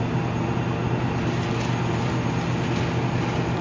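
2x2-foot laminar flow hood's fan running: a steady low hum with a rush of air.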